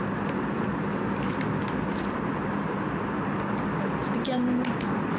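Steady background hiss with a few faint clicks of tarot cards being shuffled by hand, mostly about four and a half seconds in. There is a short hum of a woman's voice at about the same point.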